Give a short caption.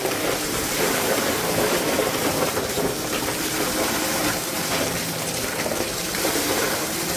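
Vacmaster upright bagless vacuum running over carpet, its motor droning steadily while it sucks up scattered small crunchy debris that rattles and clatters through the nozzle into the dust cup.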